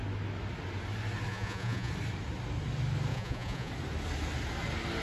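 Bus passing along the street, its engine a low steady drone that swells about two and a half seconds in, over traffic noise.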